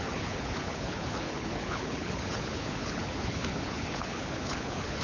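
Steady rushing of river water below the path, with faint footsteps on the wet path.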